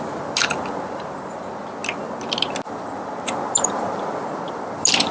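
Light scattered clicks and scrapes of a flathead screwdriver and fingers working a loosened car battery terminal clamp off its post, the sharpest click about four and a half seconds in, over a faint steady hiss.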